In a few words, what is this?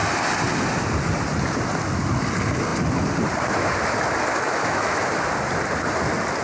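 wind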